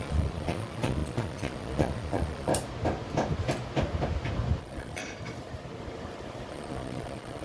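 A run of light knocks and clicks, about three a second, from hand work on rhinestone-chain strips at a stone workbench. The knocks stop about five seconds in, leaving a steady background hum.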